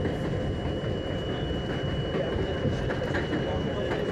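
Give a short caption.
An R42 subway car running along elevated track: a steady, loud rumble of wheels on rail and car noise.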